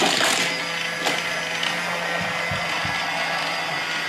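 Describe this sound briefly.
Small electric motor of a Thomas & Friends Minis Motorized Raceway play set running with a steady whir as it carries the mini engines up the track, with a couple of light plastic clicks early on.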